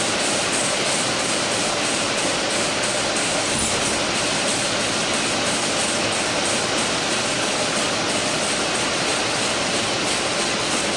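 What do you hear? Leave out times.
Fully automatic chain link fence weaving machine running, a fast steady metallic clatter of its weaving mechanism.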